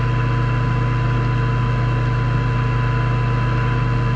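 Weak FM test signal received on a Cobra UK29LTD ST CB radio during receiver alignment: a steady 1 kHz test tone heard through background hiss, over a louder steady low hum.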